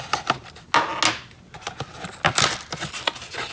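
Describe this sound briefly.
Cardboard box being opened by hand: flaps torn and pried, with a few sharp clicks and scrapes.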